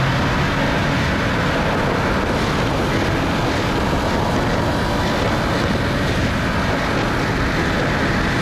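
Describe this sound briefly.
Subaru BRZ cruising at speed, a steady blend of tyre and road noise with the hum of its flat-four boxer engine. The sound holds level with no sudden changes.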